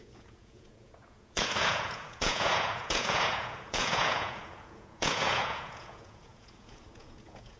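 Five rifle shots fired in quick succession, less than a second apart, with a slightly longer pause before the last. Each shot is followed by a fading echo.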